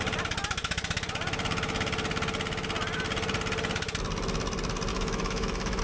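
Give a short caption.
Diesel engine running with a steady, rapid knocking beat and a steady hum underneath.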